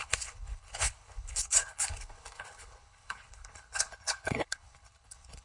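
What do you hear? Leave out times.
Metal motor parts handled on a workbench: irregular clinks, scrapes and knocks as the thin black nameplate band of a vintage single-phase electric motor is slid off its wound stator and turned over, with a sharper cluster of knocks late on.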